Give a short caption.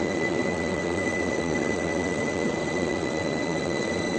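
Room tone: a steady low hum with a thin, unchanging high-pitched whine.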